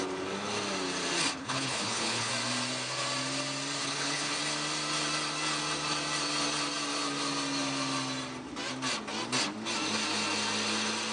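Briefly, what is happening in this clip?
Porsche 991.2 GT3 Cup car's flat-six engine heard from inside the cockpit, pulling at low revs. Its pitch rises and falls with the throttle, with a few brief clicks.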